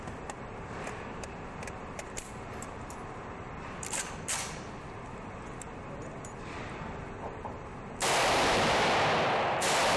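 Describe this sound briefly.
VZ2008 rifle, a US-built copy of the Czech vz. 58 in 7.62×39 mm, fired at a slow, steady pace.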